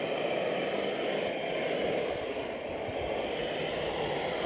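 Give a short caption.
Radio-controlled wheel loader running steadily as it drives and scoops into a dirt pile. The sound is a continuous mechanical drone.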